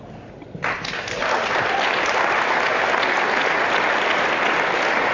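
Audience applauding, starting about a second in after a brief hush and then holding steady.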